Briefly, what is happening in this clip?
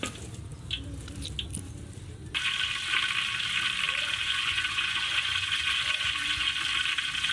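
Knife cutting boiled pork belly on a wooden board, with small clicks.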